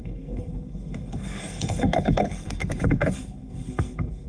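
Protective plastic film being peeled off a new car's door switch panel, crackling and snapping in a dense run for about two seconds in the middle, with faint ticks before and after.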